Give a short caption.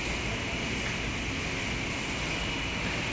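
Steady air-conditioning noise in a large tiled hall.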